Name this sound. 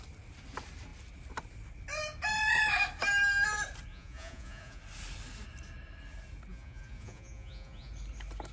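rooster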